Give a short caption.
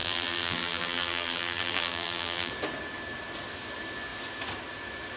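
Automatic high-frequency PVC welding machine cycling, with a steady mechanical running noise and a faint high whine.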